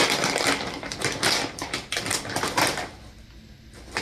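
Plastic chip bag crinkling as it is pulled open: a rapid run of crackles for about three seconds, then two single crinkles.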